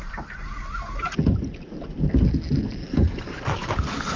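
Water slapping against the hull of a small drifting boat in a choppy sea, a run of irregular low knocks and thuds.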